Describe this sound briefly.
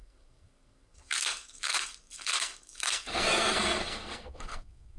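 Objects being handled: scattered clicks and knocks, two longer stretches of rustling, and one sharp knock.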